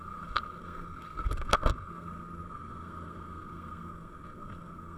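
Boat engine running steadily, with a short cluster of sharp knocks about one and a half to two seconds in, the loudest moment.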